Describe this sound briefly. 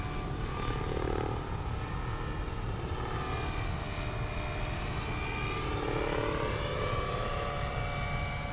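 Vario Airwolf electric scale RC helicopter in flight: a steady multi-tone whine from its electric drive over a low rumble from the rotor.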